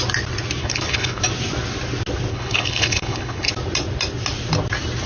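A metal garlic press squeezing garlic cloves over a glass bowl, with sharp clicks of metal on metal and of a metal spoon against the glass bowl as the garlic is scraped off. There are two short squeezes and a scatter of single clicks.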